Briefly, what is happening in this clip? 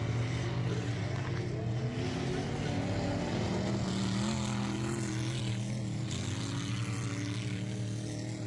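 Engines of vintage coupe-bodied dirt-track race cars running hard around the oval. Their engine notes rise and fall as the cars lift for the turns and accelerate out of them.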